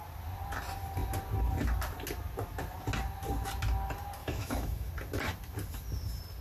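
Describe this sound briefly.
Scattered light clicks and taps of a 2001 Ford F350 fuse box's plastic parts being handled and fitted back together.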